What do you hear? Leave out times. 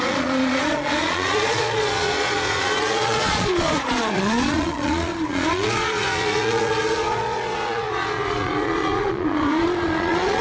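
Ford Mustang drift car's engine revving up and down over and over as it drifts, with the screech of the spinning rear tyres.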